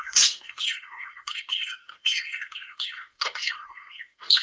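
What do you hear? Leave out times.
Budgerigars chattering: a busy run of short, high chirps and warbling notes, with a couple of brief pauses.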